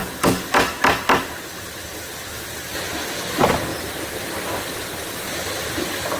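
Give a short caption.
Hammer driving nails into a wooden plank.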